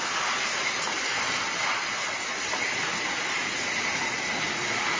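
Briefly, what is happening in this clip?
Staban T05 tray packer with servo grouper running on a bottling line: conveyors and grouping mechanism moving glass bottles, a steady loud mechanical noise with a constant high whine and faint scattered clicks.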